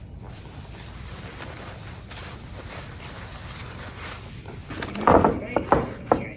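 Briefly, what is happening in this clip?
Old upholstery staples being pried and pulled out of a wooden footstool seat with hand tools.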